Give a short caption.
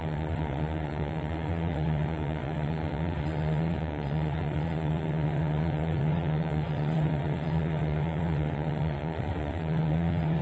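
A steady low mechanical hum with a droning tone that wavers and drops out briefly now and then.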